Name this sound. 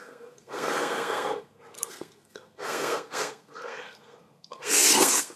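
noodle slurping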